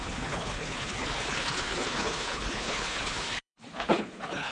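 Steady wash of sea surf with wind on the microphone. It cuts off abruptly about three and a half seconds in, followed by a brief silence and a single sharp knock.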